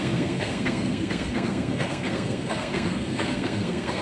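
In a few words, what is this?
freight train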